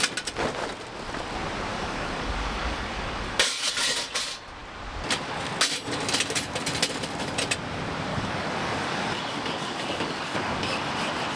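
Lumps of charcoal clattering in a kettle grill: first poured from a bag into a chimney starter, then a loud rush about three and a half seconds in as the chimney's coals are tipped into the charcoal baskets, with more rattling after. Near the end the cooking grate is scrubbed with a grill brush.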